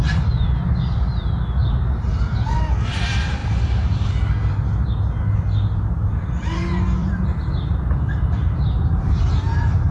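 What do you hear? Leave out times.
Birds calling now and then, short rising-and-falling calls with a few higher chirps between them, over a steady low rumble.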